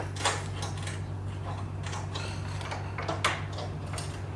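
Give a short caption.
Scattered light clicks and taps of hand work on a sliding door frame.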